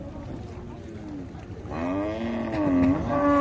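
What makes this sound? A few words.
cow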